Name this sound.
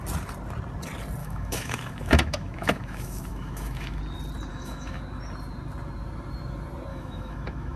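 car door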